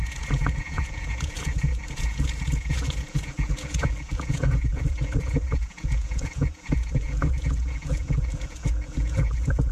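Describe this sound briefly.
Electric vacuum pump running with a steady hum as it draws vacuum on a plastic vacuum bag for resin infusion.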